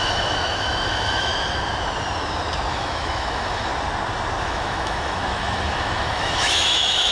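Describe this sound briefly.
Whine of RC car motors over a steady low rumble.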